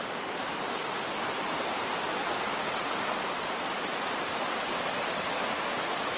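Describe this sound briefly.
Muddy river in flood rushing over and around boulders.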